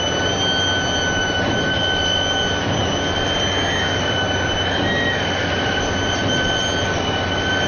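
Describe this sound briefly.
Heavy hoisting gear straining as a steel oil-drilling derrick is raised.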